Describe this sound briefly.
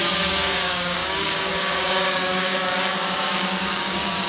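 DJI F550 hexacopter's six motors and propellers buzzing in flight overhead, the pitch pattern shifting as it moves.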